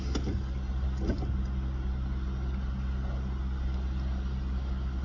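Car engine idling, a steady low hum heard from inside the cabin. A couple of faint chewing noises from a bite of hamburger come in the first second and a half.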